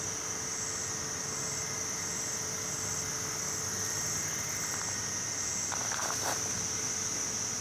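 Insects, cricket-like, trilling steadily and high-pitched, with a second fainter call pulsing about every two-thirds of a second. A short cluster of clicks sounds about six seconds in.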